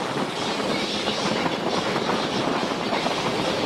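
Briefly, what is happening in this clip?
"Fanta" electric railcar (FS ALe 801/940 type) running at speed, heard from an open window: a steady rumble of wheels on the rails mixed with rushing air.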